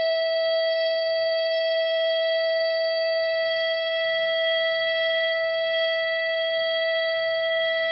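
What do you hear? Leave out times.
1970 Gibson Les Paul Custom electric guitar through a distorted amp-simulator rig, holding one high note with long, unbroken sustain.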